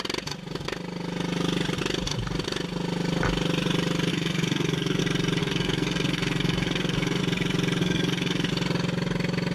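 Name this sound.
lawn mower engine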